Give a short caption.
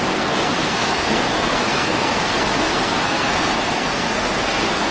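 Whitewater rapids of a slalom course rushing steadily.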